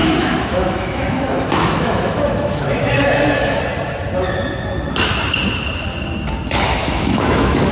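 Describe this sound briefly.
Badminton rally in a large echoing hall: sharp smacks of rackets striking the shuttlecock at irregular intervals.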